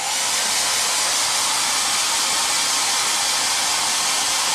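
Handheld hair dryer switching on and running steadily, blowing over freshly rubbed-in leather dye to dry it into the leather.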